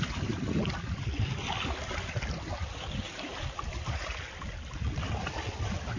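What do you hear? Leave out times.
Wind buffeting the microphone.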